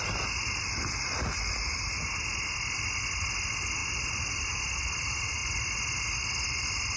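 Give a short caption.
Steady, high-pitched chorus of night insects trilling without a break.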